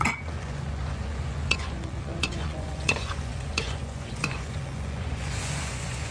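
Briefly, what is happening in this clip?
Metal spatula scraping and knocking against a steel wok while stir-frying minced beef and freshly added shredded carrot.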